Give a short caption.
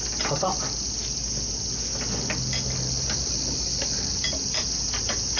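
A steady, high-pitched insect chorus, with scattered sharp metallic clicks and taps from hand tools working at the motorcycle's spark plug.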